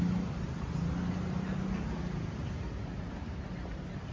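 Street noise with the steady low hum of a vehicle engine running.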